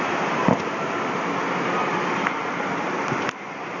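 Steady rush of splashing water, with a single knock about two-thirds of a second in; the level drops suddenly about three and a half seconds in.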